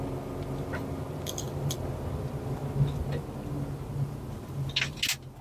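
Steady low engine and road hum inside a moving car's cabin, with a few sharp clicks about five seconds in.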